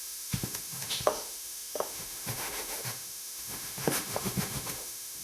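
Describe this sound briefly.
Cleaver chopping goat meat and skin on a wooden cutting board: irregular runs of knocks with scraping in between.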